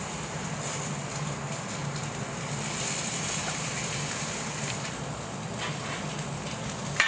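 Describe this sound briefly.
Turbot frying in a pan, a steady sizzle. A few short knocks stand out.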